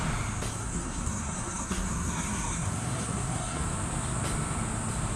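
Steady wind rumbling on the microphone, in a light headwind on the open fairway, with a faint steady high-pitched hiss above it.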